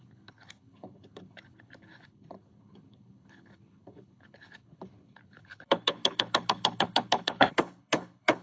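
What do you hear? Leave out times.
Scattered sharp knocks and clatter of wooden workpieces being handled.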